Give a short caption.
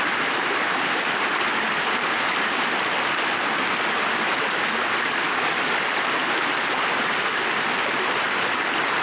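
Steady rush of river water flowing over rocks, even and unbroken, with faint short high chirps now and then.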